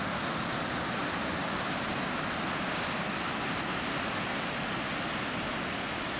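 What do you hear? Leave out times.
Ocean surf breaking and washing up a sandy beach: a steady rushing wash that swells and eases gently.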